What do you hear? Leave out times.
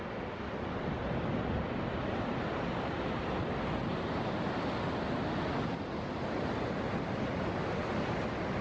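Heavy surf breaking against limestone sea cliffs, with blowholes venting spray.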